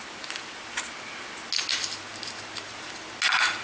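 Two short scratchy handling sounds, about two seconds in and again near the end, as fingers press and rub together two thin wooden rail strips freshly touched with super glue.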